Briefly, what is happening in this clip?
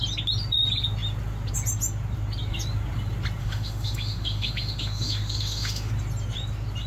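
Small aviary birds chirping.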